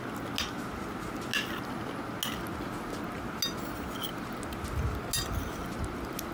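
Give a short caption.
Metal spoon clinking against a ceramic plate while scooping food, about six sharp clinks at irregular intervals, one of them ringing briefly.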